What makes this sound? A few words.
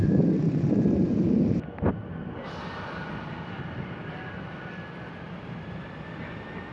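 airplane engine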